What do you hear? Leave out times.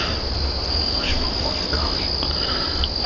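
Steady high-pitched insect chorus of crickets.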